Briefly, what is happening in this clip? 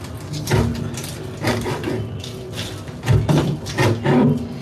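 Irregular knocks and scrapes of kitchen work: a knife striking a plastic cutting board and kitchenware being handled and set down on the counter, with a few heavier thuds.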